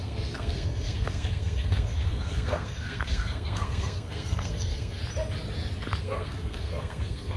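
A few short animal calls, likely a dog barking some way off, over steady rustle and low rumble from someone walking a dirt path with a handheld camera.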